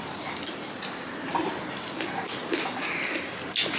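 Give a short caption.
Close-up eating sounds: wet smacking and chewing of rice and curry eaten by hand, with scattered sharp clicks of fingers and a spoon against steel plates.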